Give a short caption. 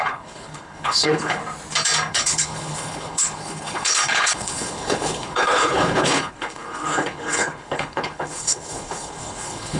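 Black aluminium gantry plate on plastic V-wheels slid back and forth along an aluminium extrusion, giving irregular metallic clicks and knocks. The wheels have just been snugged up on their eccentric nuts, and the plate is being run to check that they turn freely and are not too tight.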